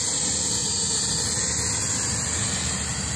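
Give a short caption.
Carrera RC Motion Copter, a small toy quadcopter, with its motors and propellers running as a high, hissing whine while it lifts off and climbs away, slowly growing quieter.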